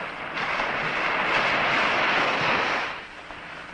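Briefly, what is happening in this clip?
Ocean surf breaking and washing up on a beach, the rush of noise rising and falling in three long swells.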